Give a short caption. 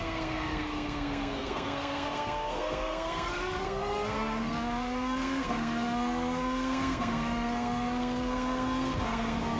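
Ferrari 333 SP's V12 engine heard onboard.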